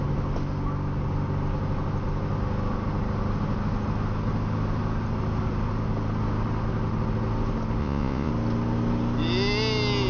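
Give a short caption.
The air-cooled 1700 flat-four of a turbocharged 1979 VW Fusca (Beetle) running steadily at highway cruise, heard from inside the cabin. Its pitch rises slowly as the car gains speed.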